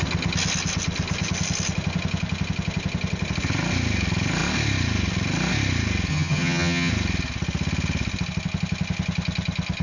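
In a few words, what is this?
motorcycle engine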